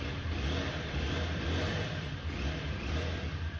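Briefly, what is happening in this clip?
TVS Apache RTR 160 4V's single-cylinder four-valve engine running through its standard-edition stock exhaust, held at idle and revved up and back down a few times.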